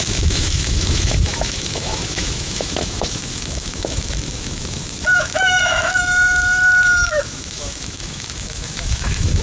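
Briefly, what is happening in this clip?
Chicken pieces sizzling in a steel wok over a wood fire, with light knocks and scrapes of a wooden spatula stirring them.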